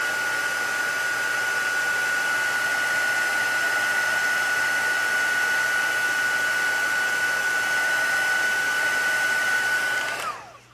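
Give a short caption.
Handheld craft heat tool running steadily, blowing hot air to melt embossing powder, with a high whine over the rush of air.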